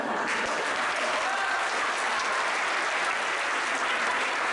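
An audience applauding, the clapping swelling in about half a second in and continuing steadily.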